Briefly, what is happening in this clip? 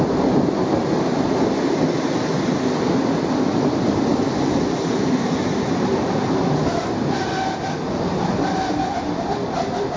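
Electric-locomotive-hauled passenger train arriving alongside a platform: wheels clattering over the rail joints as the coaches roll past.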